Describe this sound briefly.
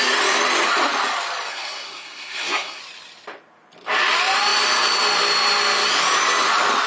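Electric drill running a 1¾-inch hole saw through the plastic wall of a storage tote, cutting holes.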